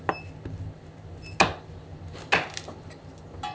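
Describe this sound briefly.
Chef's knife cutting onions on a cutting board. A few separate knocks come first.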